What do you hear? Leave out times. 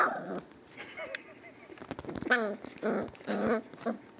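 Corgi mix (Pembroke and Cardigan Welsh Corgi) giving a string of short whines and grumbles that slide in pitch.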